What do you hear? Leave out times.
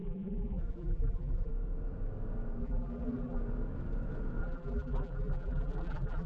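Bobcat TeleSkid skid steer's diesel engine running under load as it pushes snow with a snow pusher, its pitch rising and falling with the throttle.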